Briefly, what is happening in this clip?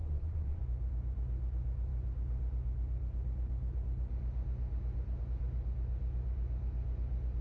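Tadano 180G-5 crane's diesel engine running steadily, heard from inside the operator's cab as a loud, deep drone with a steady hum above it.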